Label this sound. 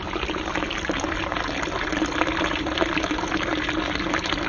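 stream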